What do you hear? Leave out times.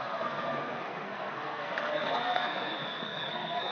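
Indistinct chatter of many voices in a large sports hall.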